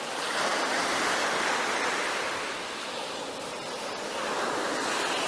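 Surf washing on the shore: a steady rushing that swells about half a second in, eases around three seconds in and swells again.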